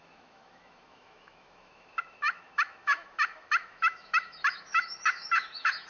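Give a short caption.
Turkey call worked by a hunter, yelping in imitation of a hen turkey.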